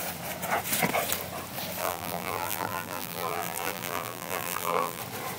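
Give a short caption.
Two Doberman puppies play-fighting, heard faintly.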